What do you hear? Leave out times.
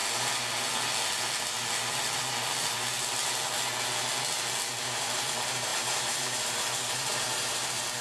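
MIG welder arc on a plow blade.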